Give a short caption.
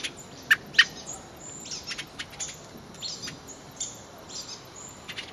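Short, sharp bird chirps scattered irregularly, about ten clear ones plus fainter ones, over a steady low outdoor background noise.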